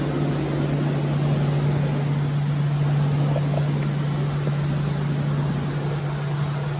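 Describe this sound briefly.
Steady low mechanical hum with an even rush of air-like noise over it.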